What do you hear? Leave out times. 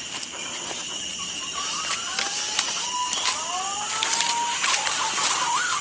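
Footsteps crunching and rustling through dry leaf litter and undergrowth, with sharp snaps and clicks of twigs, over a steady high insect drone.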